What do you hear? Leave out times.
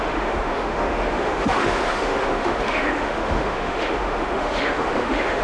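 Steady rush of flowing river water.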